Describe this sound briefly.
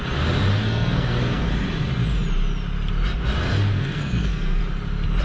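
5.9-litre 12-valve Cummins turbo diesel working against its newly fitted exhaust brake, the engine note rising and falling. A high whistle falls in pitch several times.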